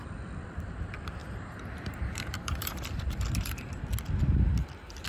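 Low wind rumble on the microphone, swelling into a gust about four seconds in, with scattered light clicks and taps from handling a caught largemouth bass.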